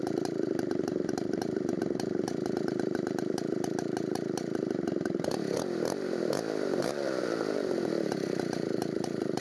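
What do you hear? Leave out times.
Solo 642 two-stroke chainsaw engine (106 cc) revved and allowed to fall back a few times.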